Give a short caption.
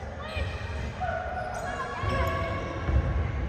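Basketball bouncing on a hardwood gym floor as it is dribbled and played, with players' voices and calls throughout.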